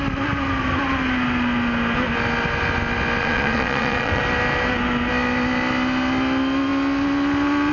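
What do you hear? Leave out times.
Radical SR4 race car's engine heard from the open cockpit, running hard at high revs under acceleration, with wind and road noise.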